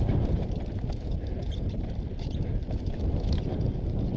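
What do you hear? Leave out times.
Mountain bike riding down a rocky dirt trail, heard through a head-mounted camera: steady wind rumble on the microphone, with scattered clicks and clatters from the tyres on loose stones and the bike over the bumps.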